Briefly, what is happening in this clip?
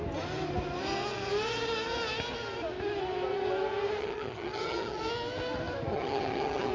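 Several kart cross buggy engines racing on a dirt track, overlapping, their pitch rising and falling with throttle and gear changes as they pass and pull away.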